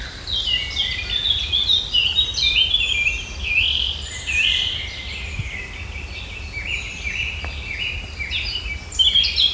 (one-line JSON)
{"title": "bei silkerode - im wald", "date": "2009-08-08 22:33:00", "description": "Produktion: Deutschlandradio Kultur/Norddeutscher Rundfunk 2009", "latitude": "51.57", "longitude": "10.38", "altitude": "239", "timezone": "Europe/Berlin"}